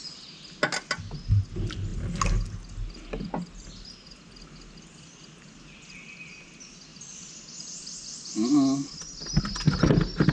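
Outdoor lake ambience: birds and insects chirping steadily, broken by scattered sharp clicks and knocks, with the loudest cluster of knocks near the end.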